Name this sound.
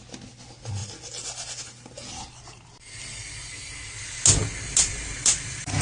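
frying eggs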